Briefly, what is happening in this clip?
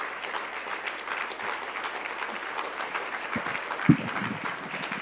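Audience applauding steadily.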